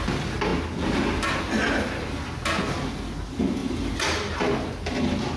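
A long metal stirring paddle scraping and knocking against the side of a large aluminium cooking pot, with several irregular clanks, the sharpest a little past halfway, over a steady low kitchen hum.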